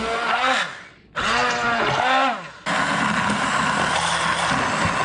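Hand-held immersion blender pureeing raw chicken livers in a plastic bowl. It runs in short bursts, its motor pitch dipping and rising as it bites into the chunks. From about two and a half seconds in it runs continuously with a steadier whir as the liver turns to purée.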